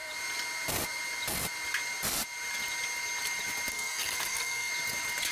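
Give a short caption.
MIG welder tack-welding a sheet-steel patch panel into a truck cab roof.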